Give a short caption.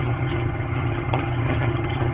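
ATV engine running steadily under way, a low drone over the noise of tyres on a dirt and gravel trail.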